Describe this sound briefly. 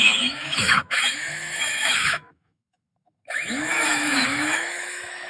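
Dremel cordless compact circular saw cutting OSB: the motor's whine sags in pitch each time the blade bites into the board and climbs back as it frees up, under a loud gritty rasp of the cut.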